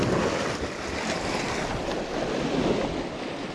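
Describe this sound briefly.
Sea waves washing against a rocky shore in rising and falling surges, with wind buffeting the microphone.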